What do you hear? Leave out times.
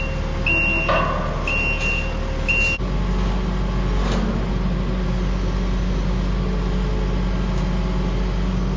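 Kubota SVL75 compact track loader's diesel engine running steadily.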